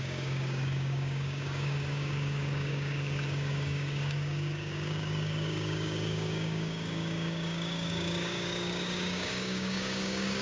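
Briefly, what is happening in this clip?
Turbocharged diesel engine of a Limited Pro Stock pulling tractor running at full throttle through a pull.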